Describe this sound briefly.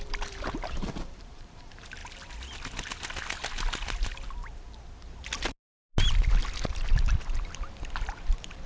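Ducks bathing in shallow water: irregular splashing and sloshing with some wing-flapping, and a few faint short bird calls.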